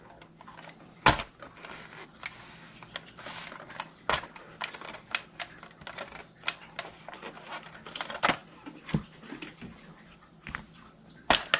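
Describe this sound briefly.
A small plastic radio being crushed under heavy mountaineering boots.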